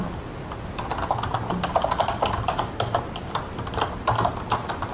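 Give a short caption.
Typing on a computer keyboard.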